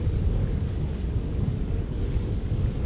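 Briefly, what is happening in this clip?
Strong wind buffeting the microphone with a steady low rumble, over a rough sea and breaking waves.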